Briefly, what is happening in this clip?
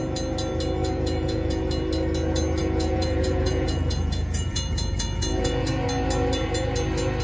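A Safetran mechanical crossing bell ringing fast and evenly.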